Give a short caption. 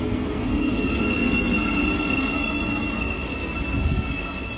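Thameslink Class 700 electric multiple unit running past the platform.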